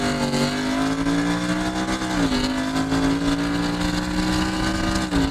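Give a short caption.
Ford Coyote 5.0 V8 in an F-150 accelerating hard through several upshifts, heard from inside the cab.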